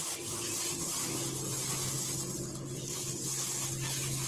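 Thin plastic shopping bag rustling and crinkling as heads of lettuce are pushed into it, over a steady low hum that sets in about a second in.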